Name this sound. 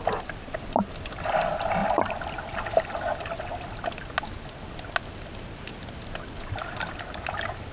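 water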